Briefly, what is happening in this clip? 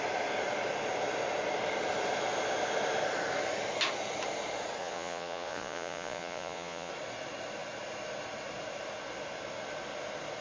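A few sharp clicks and taps of a spatula against an aluminium pie tin.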